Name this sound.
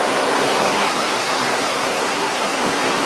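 rushing noise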